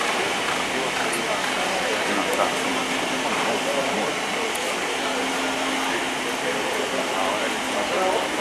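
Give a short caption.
Indistinct voices talking over a steady background of noise.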